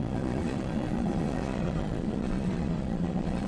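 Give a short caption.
Freight cars of a manifest train rolling steadily past at a grade crossing, their steel wheels clicking again and again over the rail joints.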